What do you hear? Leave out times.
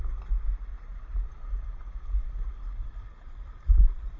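Shallow rainforest stream trickling over rocks, under a strong uneven low rumble on the microphone from the moving camera.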